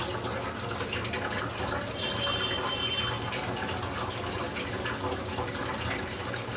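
Steady background hiss with a low hum beneath it; a faint high tone comes and goes twice.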